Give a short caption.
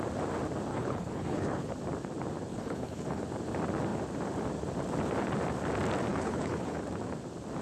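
Strong, gusty wind buffeting the microphone, with reeds rustling.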